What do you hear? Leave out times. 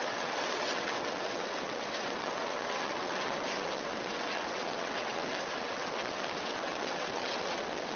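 A train running steadily along the track, with continuous, unchanging wheel and rail noise.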